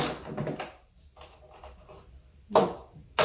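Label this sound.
ratchet wrench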